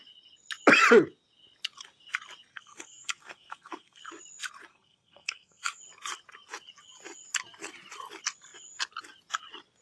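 A man coughs once, loudly, about half a second in, then eats by hand, chewing rice and fried fish with many short wet mouth clicks and smacks.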